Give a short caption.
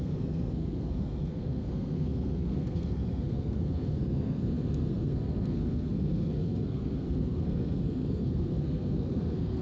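Steady cabin noise of a jet airliner in its climb, heard from a window seat: engine and airflow noise making an even, low sound with no change.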